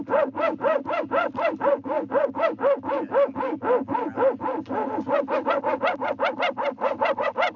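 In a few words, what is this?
dog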